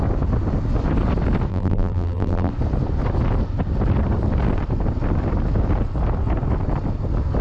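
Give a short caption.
Wind buffeting the microphone of a motorcycle-mounted camera while riding at steady speed, with the motorcycle's engine and tyre noise underneath.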